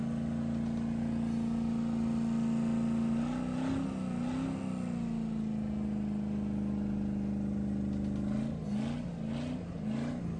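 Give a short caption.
Freshly overhauled 454 cubic-inch (7.4 L) big-block V8 marine engine running at a steady idle.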